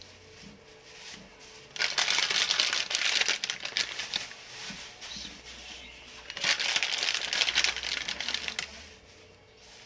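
Plastic food packet crinkling as it is handled, in two loud spells of a couple of seconds each, starting about two seconds in and again near seven seconds.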